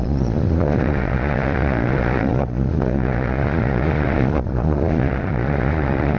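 Motorcycle riding at speed, heard as heavy wind rumble on the on-board camera's microphone over the engine. The rumble briefly dips twice, near the third and the fifth second.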